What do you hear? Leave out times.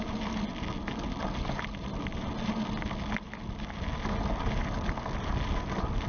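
Mountain bike setting off and riding along a path, heard from a camera mounted low on the frame: tyres rolling.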